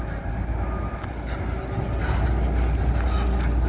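Steady, low diesel engine rumble from a reach stacker at a container terminal, with faint short beeps coming and going.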